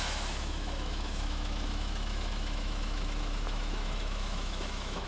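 Heavy truck's diesel engine running low and steady, with a short hiss at the start.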